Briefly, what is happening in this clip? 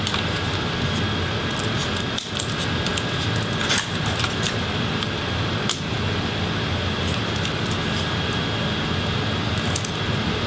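Small plastic clicks and ticks of laptop ribbon cables and connectors being unplugged from the motherboard, scattered over a steady background noise.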